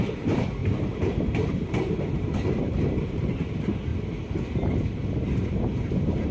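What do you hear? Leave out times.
Indian passenger train coaches running, heard from an open coach door: a steady rush of wind and rail rumble.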